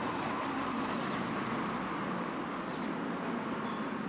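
A car driving past along the street, its engine and tyre noise steady and slowly fading.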